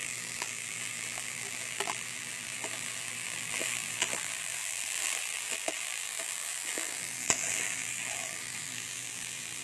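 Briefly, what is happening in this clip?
Pork pieces sizzling as they sauté in a stainless steel pot, with a metal spoon clicking and scraping against the pot now and then.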